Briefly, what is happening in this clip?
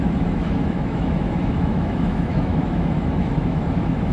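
Moskva-2020 metro train running between stations, heard from inside the carriage: a steady low rumble of wheels and running gear on the rails.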